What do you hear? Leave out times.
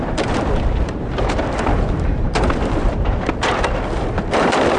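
Plastic bottles and scrap being handled and sorted: irregular knocks and clatters with bursts of crinkling plastic.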